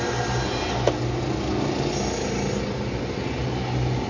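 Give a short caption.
Background vehicle traffic: engines running steadily.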